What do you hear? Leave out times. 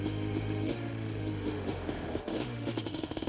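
1987 Suzuki LT500R Quadzilla's 500cc two-stroke single on an FMF Fatty pipe, under way at speed.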